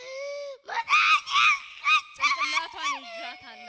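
A young girl screaming and crying out into a handheld microphone, amplified: a long held cry at the start, then a run of short, very high-pitched cries that rise and fall.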